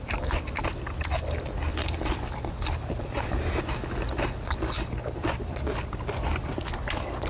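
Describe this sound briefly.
Close-up eating sounds of grilled pork belly and minari: chewing and crunchy bites, with many irregular sharp clicks, over a steady low hum.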